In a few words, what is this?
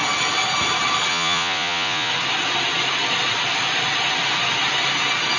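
band saw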